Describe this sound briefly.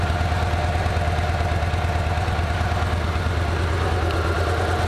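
2014 Victory Cross Country Tour's 106 cubic-inch V-twin idling steadily just after starting.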